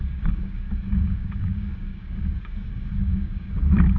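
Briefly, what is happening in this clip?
Volvo XC60 crawling over a rocky 4x4 trail, heard from a bumper-mounted camera: a steady low rumble with wind on the microphone, and loud knocks and jolts as the tyres roll over and drop off rocks.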